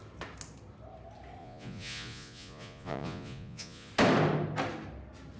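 A few light knocks and clicks, then one loud slam-like bang about three and a half seconds in that rings on briefly in the room.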